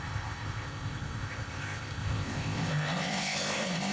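Jeep engine running low and steady, then revving up from about two seconds in and held at high revs as the Jeep climbs a steep bank under load.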